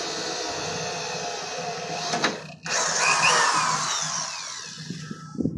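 Variable-speed drill boring an anchor hole through the steel floor of a battery box. It runs steadily, cuts out briefly near the middle, then starts again with a whine that falls in pitch as it slows and fades out near the end.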